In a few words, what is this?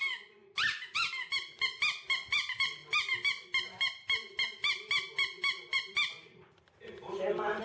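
bicycle horn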